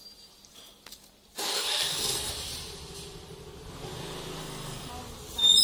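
A motor vehicle's engine rumble that starts abruptly about one and a half seconds in and carries on steadily.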